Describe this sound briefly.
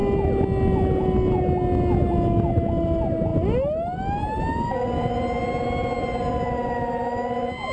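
Fire truck on an emergency run: heavy wind and road noise on the cab-mounted camera.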